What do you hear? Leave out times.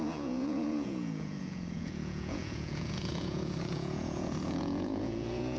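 2012 Kawasaki KX250F's single-cylinder four-stroke engine, heard from on the bike, revving up and dropping back again and again as the rider accelerates, shifts and backs off.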